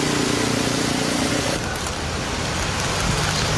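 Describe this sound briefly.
Steady, loud rushing noise with no distinct events.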